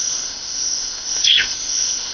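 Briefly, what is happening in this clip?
Rainbow lorikeet giving short, sharp screeches, singly and in quick clusters, over a steady high buzz in the background.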